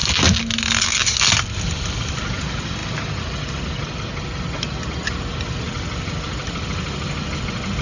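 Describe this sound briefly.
Hard plastic toy cracking under a car tyre, with sharp snaps and rattling of plastic pieces, and later a long run of small plastic clicks as toy parts are handled and folded, over a steady low rumble.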